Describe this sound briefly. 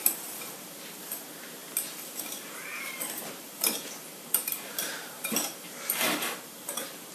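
Wire whisk clinking and scraping against a glass mixing bowl in irregular light taps while stirring sugar into stiffly beaten egg whites.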